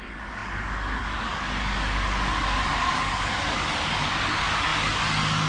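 City street traffic: cars driving past through an intersection, their engine and tyre noise growing louder about one and a half seconds in, with a low engine hum near the end.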